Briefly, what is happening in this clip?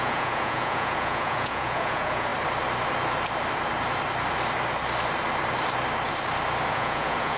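Fire truck's diesel engine running steadily: a loud, even drone over a low, regular throb.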